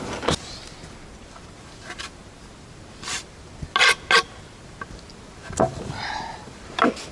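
About six short scrapes, spread unevenly over a quiet background, two of them close together about four seconds in.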